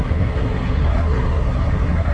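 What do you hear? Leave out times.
Auto-rickshaw engine running steadily as the three-wheeler drives, heard from inside its open cabin as a low, even drone.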